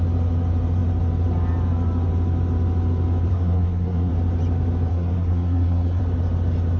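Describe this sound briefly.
Helicopter engine and rotor running steadily, heard from inside the cabin.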